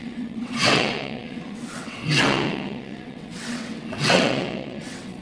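Three heavy thumps of feet stamping on foam floor mats during a Bajiquan form, about one and a half to two seconds apart.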